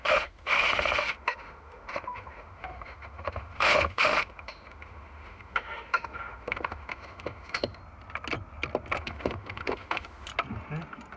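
A cordless drill/driver run in short bursts at a wiring terminal strip: a burst near the start, a spell of about a second just after it, and another two bursts about four seconds in. It is followed by a run of small clicks and rattles as wires and terminals are handled.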